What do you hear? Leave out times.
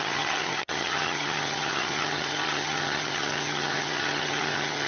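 Milwaukee M18 2853-20 impact driver, fitted with a half-inch anvil, hammering continuously as it drives a 10-inch lag screw into a wood round, a hard-going drive under heavy load.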